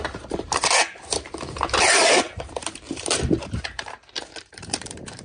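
Clear packing tape pulled off a handheld tape dispenser and pressed onto a cardboard box: a tearing rasp about one and a half seconds in, shorter rasps later, and cardboard taps and rubbing in between.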